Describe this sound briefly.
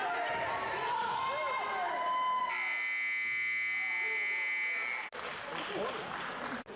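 A basketball being dribbled on a gym floor amid crowd voices.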